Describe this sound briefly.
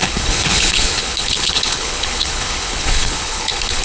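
Typing on a computer keyboard: irregular keystroke clicks in short runs with pauses between them.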